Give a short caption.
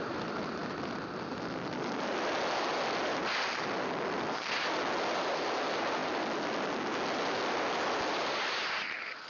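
Loud wind rushing and buffeting over a skydiver's helmet-camera microphone during a fast descent.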